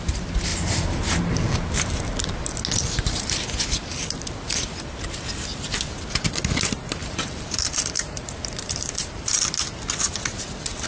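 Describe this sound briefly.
Dry pinecones handled and scratched close to the microphone: irregular sharp clicks and crackles of the scales.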